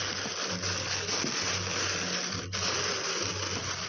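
Clear plastic bag crinkling and rustling as hands pull it off a welding machine, with a short click about one and a half seconds in.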